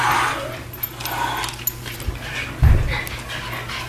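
Miniature schnauzer puppy panting and sniffing close by, soft and breathy, with one dull thump about three seconds in.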